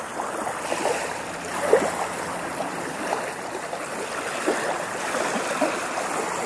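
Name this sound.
ocean waves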